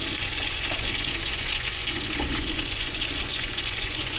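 Garlic-and-herb oil and black tiger prawns still sizzling in a frying pan with the gas just turned off: a steady, fairly quiet frying hiss with fine crackles.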